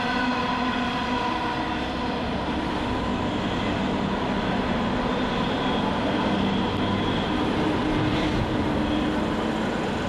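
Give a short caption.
Coal train hopper wagons rolling past at speed, their wheels squealing in a set of steady high tones.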